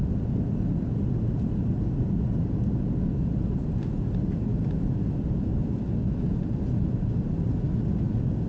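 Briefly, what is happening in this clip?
Steady low drone of an airliner's jet engines and rushing air, heard from inside the passenger cabin during the climb after takeoff.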